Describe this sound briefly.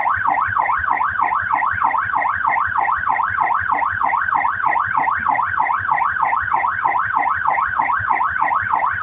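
Australian police car siren sounding a fast yelp.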